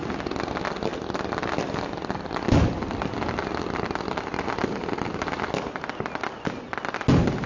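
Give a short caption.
Fireworks display: repeated sharp bangs of bursting shells.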